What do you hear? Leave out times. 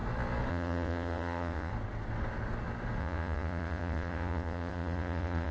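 125 cc single-cylinder motorcycles accelerating hard from a standing start in a drag race.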